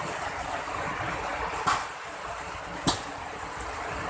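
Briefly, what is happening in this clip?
Light rain falling steadily.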